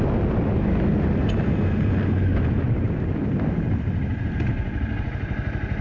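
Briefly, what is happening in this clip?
Motorcycle engine running under way.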